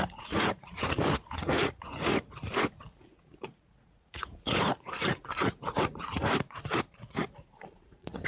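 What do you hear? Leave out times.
Close-up chewing of Sonic nugget ice.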